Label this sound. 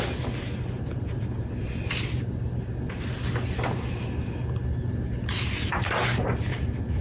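book pages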